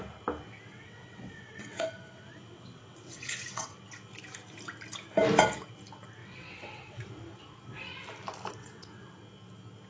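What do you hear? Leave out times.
Spatula stirring a thick, wet chilli sauce in a pan: wet plopping and squelching, with scattered knocks of the spatula against the pan.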